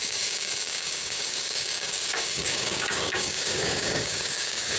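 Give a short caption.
Thick steaks sizzling on a wire-mesh grill over glowing coals.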